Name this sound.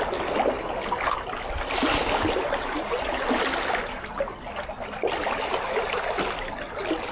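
sea water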